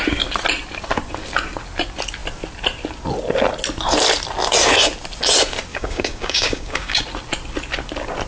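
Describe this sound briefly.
Close-miked eating.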